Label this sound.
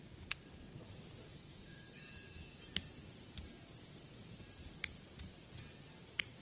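craft knife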